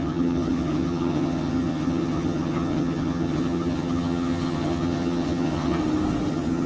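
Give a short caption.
JCB 3DX backhoe loader's diesel engine running steadily under load while its backhoe arm digs, with a constant droning hum that wavers only slightly in pitch.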